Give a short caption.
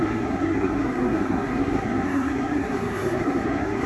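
Dust extractor of a dental lab suction box running steadily.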